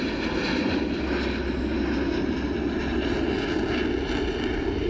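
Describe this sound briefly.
Blue Angels F/A-18 Hornet jets flying past in formation: a loud, continuous jet-engine roar whose pitch bands sweep up and down as the planes pass.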